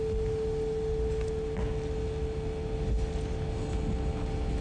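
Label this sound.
tone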